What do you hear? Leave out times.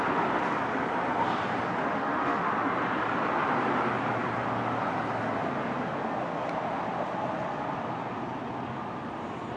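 Road traffic passing: a steady rush of vehicle noise that swells and eases a couple of times as traffic goes by.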